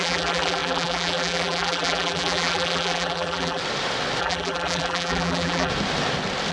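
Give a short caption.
Heavy rain pouring steadily.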